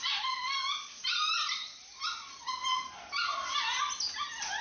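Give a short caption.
Shih tzu puppy whining and yelping over and over while being bathed.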